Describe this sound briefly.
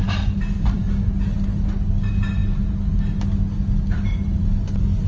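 A steady low machine hum with a few scattered light clicks and clinks.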